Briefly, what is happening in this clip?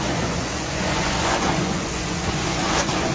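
Carpet-cleaning extraction wand running over carpet: a steady rush of vacuum suction over a steady machine hum.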